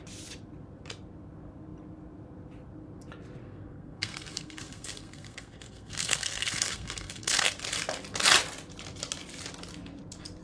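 Foil wrapper of a basketball card pack crinkling and tearing open by hand, a run of loud crackly bursts starting about halfway through. Before that, only a few light clicks of cards being handled.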